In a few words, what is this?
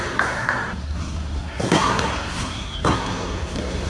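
tennis ball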